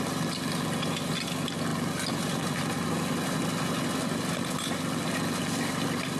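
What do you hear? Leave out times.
Portable fire-pump engine idling steadily, with a few sharp metallic knocks as suction hoses and couplings are handled at the pump.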